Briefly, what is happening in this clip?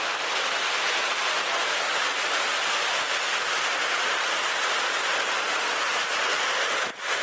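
Steady rush of the 9/11 Memorial's reflecting-pool waterfalls, water pouring down the pool walls in an even, unbroken hiss.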